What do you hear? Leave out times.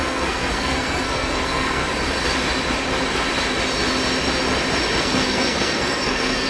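Freight train of grain hopper cars rolling steadily over a steel girder bridge.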